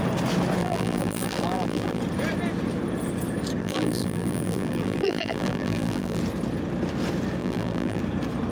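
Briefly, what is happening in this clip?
Heavy diesel truck engine idling steadily with a constant low hum.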